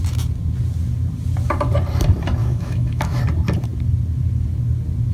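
Hands handling a plastic action figure: soft rubbing and a few light clicks and taps, grouped about two seconds in and again a little past three seconds, over a steady low hum.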